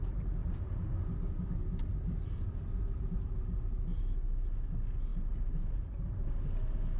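A 1998 Sprinter motorhome driving along the road: a steady, loud, low rumble of engine and road noise.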